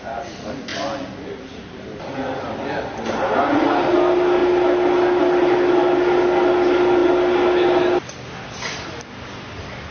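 Electric overhead hoist motor running with a steady tone. It starts about three seconds in and cuts off suddenly about seven and a half seconds in.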